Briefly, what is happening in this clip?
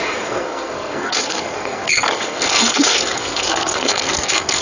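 A dachshund and a boxer scuffling and pattering about on a brick patio, claws clicking, while being handed chew treats.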